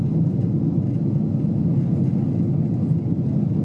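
Steady low rumble of cabin noise inside a Boeing 747-8 airliner on descent: the engines and the airflow over the fuselage, heard from a window seat.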